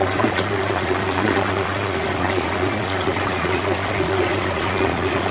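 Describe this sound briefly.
Aquarium filter running: water trickling steadily over a constant low hum, with a few faint ticks.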